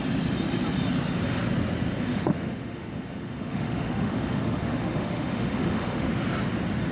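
Steady road and engine noise of a car driving at speed, heard from inside the cabin, with wind noise over the microphone. It dips slightly a little after the middle, with one short click.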